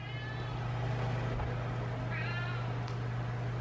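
Domestic cat meowing twice, two short high calls about two seconds apart, with a small click just after the second, over a steady low hum.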